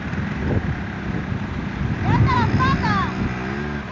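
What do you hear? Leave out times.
A quad bike's engine revving.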